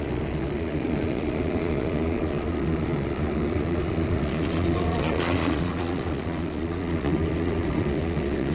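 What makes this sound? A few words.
excavator engine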